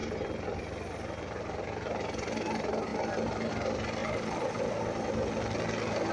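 Helicopter landing close by: steady rotor chop and engine drone under a heavy rush of air from the rotor downwash.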